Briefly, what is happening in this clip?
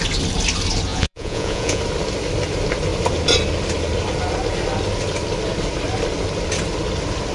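Steel ladle stirring and knocking in an aluminium pot of potatoes and chicken in curry gravy.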